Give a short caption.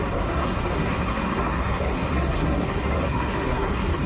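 Central Pneumatic 5 HP twin-cylinder air compressor pump running steadily and loudly, belt-driven by an electric motor on a variable frequency drive.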